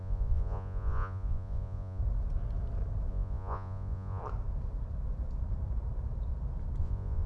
00:04 Berlin, Königsheide, Teich - pond ambience
Deutschland, 6 June 2021